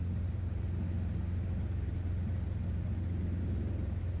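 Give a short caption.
Robinson R22 helicopter in cruise flight: its piston engine and rotor make a loud, steady, deep drone.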